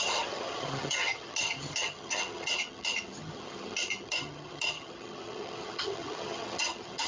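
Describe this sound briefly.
Kitchen knife chopping tomato on a cutting board: uneven runs of quick, sharp taps as the blade strikes the board.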